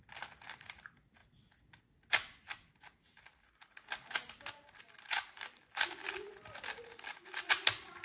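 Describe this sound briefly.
GAN 356 RS stickerless 3x3 speed cube being turned by hand: quick plastic clicks and clacks as its layers are spun and snap into line.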